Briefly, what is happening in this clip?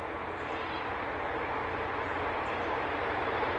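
Diesel freight locomotives approaching around a curve, their engines' steady drone growing gradually louder.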